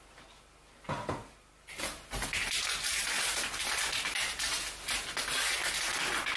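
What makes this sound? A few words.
packaging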